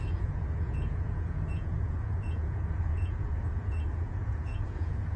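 A delivery truck's engine idling with a steady low rumble, heard from inside the cab, while a warning beep in the cab sounds about every three-quarters of a second.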